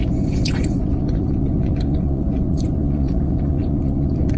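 A person biting and chewing a soft butter cookie topped with mousse: faint wet mouth clicks and smacks, a little busier in the first second, over a steady low background hum.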